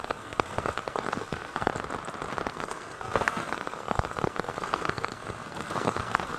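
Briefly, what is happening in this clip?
Heavy rain falling steadily, with a dense spatter of separate drops striking close by.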